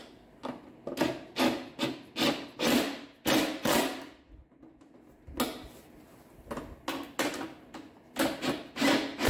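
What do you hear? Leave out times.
Ryobi ONE+ cordless impact driver hammering bolts home in about seven short bursts of rapid impacts, fastening the chain rail to a garage door opener head.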